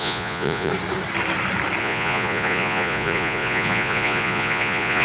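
Fish curry gravy bubbling and sizzling at a boil in a wok, a steady hiss that cuts off suddenly near the end.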